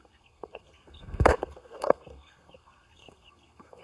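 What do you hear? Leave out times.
A large flock of white chickens in a shed: a steady high chatter of many small calls.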